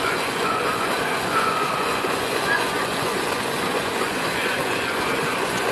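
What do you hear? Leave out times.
Steady outdoor background noise with faint distant voices.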